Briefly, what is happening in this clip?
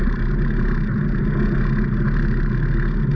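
2019 Can-Am Maverick Trail 800 side-by-side's V-twin engine running steadily while driving.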